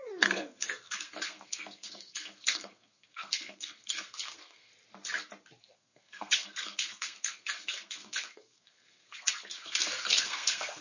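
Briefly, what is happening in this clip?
Bathwater splashing in a baby bathtub, in four bursts of quick splashes with short pauses between them.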